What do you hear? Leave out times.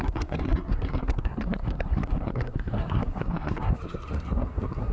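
Stock 2005 Honda S2000's 2.2-litre four-cylinder engine running hard during an autocross run, heard from the open-top cabin with heavy wind buffeting on the microphone.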